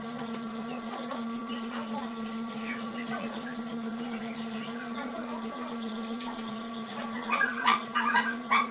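Steady electrical hum throughout, with faint scattered ticks and, in the last few seconds, a run of louder short irregular sounds.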